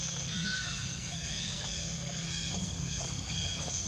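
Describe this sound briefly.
Outdoor ambience of many birds chirping and whistling in short calls, over a steady low hum.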